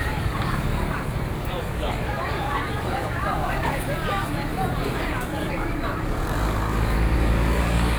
花蓮市國富里, Taiwan - Walking through the market
Walking through the market, Traffic Sound
Binaural recordings
Zoom H4n+ Soundman OKM II